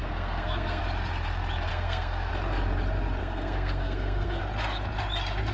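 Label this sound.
tractor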